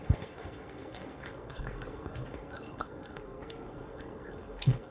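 Gum chewing close to a microphone: irregular sharp mouth clicks and smacks, about half a dozen louder ones.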